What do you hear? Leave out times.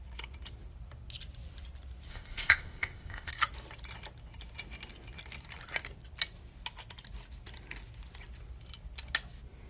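Small machine screws clinking and a hand screwdriver clicking as the screws are driven to fasten a metal spacer onto a sewing machine's end casting: quiet, scattered light clicks and clinks.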